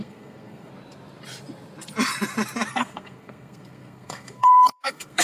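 A censor bleep: a loud, pure, steady high tone lasting about a quarter of a second near the end, cutting into a voice. Voices are heard in a short burst about one and a half seconds in, and again loudly just after the bleep, over the steady low hum of a car cabin.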